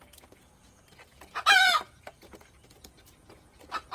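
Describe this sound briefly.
Chicken clucking in a rapid run of short notes.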